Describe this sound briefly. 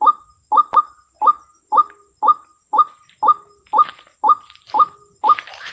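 White-breasted waterhen calls.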